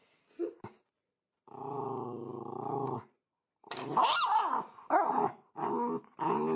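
Miniature schnauzer growling for about a second and a half, then letting out a run of about six short barks that bend up and down in pitch.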